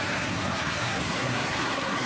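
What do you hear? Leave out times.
Steady rushing outdoor noise with no distinct events.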